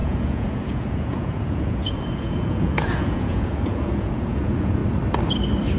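Tennis practice rally on a hard court: irregular sharp pops of the ball off racket strings and off the court, with a few short high squeaks of tennis shoes. A steady low rumble runs underneath.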